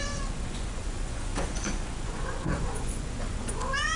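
Domestic cat meowing to be let out: a meow trails off at the start and a new rising meow begins near the end. A few light taps and one sharper knock come in between.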